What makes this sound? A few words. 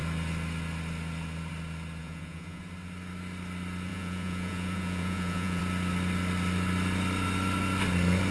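farm machinery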